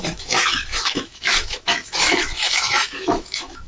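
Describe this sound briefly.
Clear plastic wrapper crinkling and rustling in irregular bursts as firecracker packs are wrapped by hand.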